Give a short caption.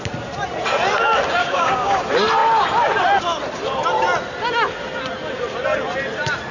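Men's voices calling out across a football pitch, with several sharp thuds of a football being kicked.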